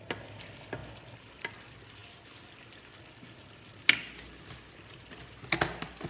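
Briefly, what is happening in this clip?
Minced meat sizzling in a frying pan, with a wooden spoon stirring and knocking against the pan now and then.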